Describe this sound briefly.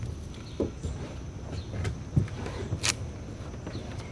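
Handling noises from rolling thickened epoxy onto a wooden beam with a small paint roller and tray: scattered light knocks and clicks.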